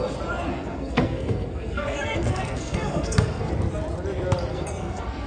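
A basketball bouncing on a hardwood gym floor during play, a few sharp bounces heard over players' and spectators' voices that echo around the gym.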